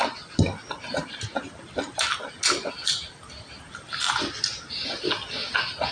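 A person biting into and chewing a piece of soft white food close to the microphone: faint, irregular mouth clicks and smacks, a few a second.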